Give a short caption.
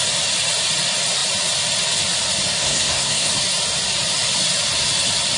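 GWR Small Prairie 2-6-2 tank engine No. 5541 blowing off steam through its safety valves: a loud, steady hiss, the sign of the boiler at full working pressure.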